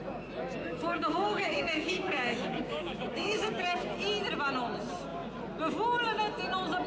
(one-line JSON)
{"title": "Place de la Monnaie, Bruxelles, Belgique - Speeches at the demonstration.", "date": "2022-09-21 10:30:00", "description": "Discours lors de la manifestation syndicale pour le pouvoir d’achat.\nSpeeches at the trade union demonstration for purchasing power.\nTech Note : Sony PCM-M10 internal microphones.", "latitude": "50.85", "longitude": "4.35", "altitude": "31", "timezone": "Europe/Brussels"}